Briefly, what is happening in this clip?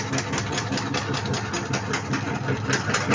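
Motor-driven supari (areca nut) cutting machine running, a steady low motor hum under a dense, rapid clatter as its blades chop the nuts.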